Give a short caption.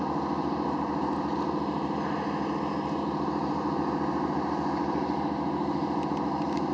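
Diesel engines of a LARC LX amphibious cargo vessel running steadily.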